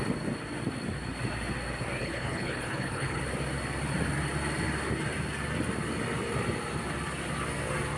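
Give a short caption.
Engine and road noise of a moving vehicle heard from inside its cabin: a steady low engine hum under a constant rumble of tyres on the road.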